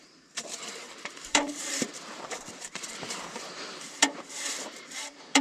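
A hand-held tobacco planter being worked in the soil: about five sharp clicks and knocks a second or two apart, over soft rustling.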